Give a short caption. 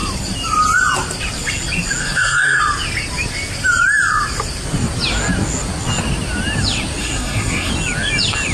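Forest birds singing.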